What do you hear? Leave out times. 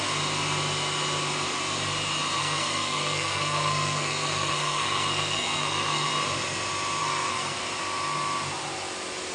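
The three spindle motors of a semi-automatic glass edging and beveling machine run steadily with their diamond wheels.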